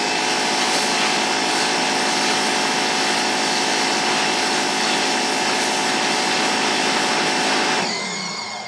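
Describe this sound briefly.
A 4,200 PSI pressure washer fires a 0-degree red-nozzle jet into a pumpkin's rind: a loud, steady hiss over an even whine.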